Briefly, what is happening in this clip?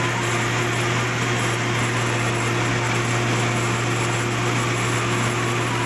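Diesel engine of a horizontal directional drilling rig running steadily.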